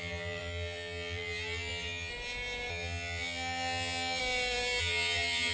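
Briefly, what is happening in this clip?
Cox model airplane engine, a tiny two-stroke glow engine, buzzing steadily as it flies on a homemade flying wing.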